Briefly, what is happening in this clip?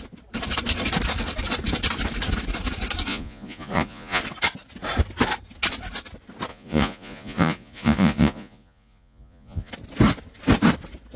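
Come-along hand winch ratcheting as it hoists a snowmobile over onto its side.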